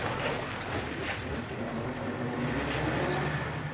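Diesel engine of an old Csepel D-352 fire truck running steadily as the truck pulls away, its low rumble swelling slightly about three seconds in.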